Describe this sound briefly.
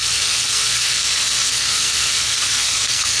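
Flour- and cornstarch-coated octopus tentacles deep-frying in hot oil in a pan: a steady, loud sizzle.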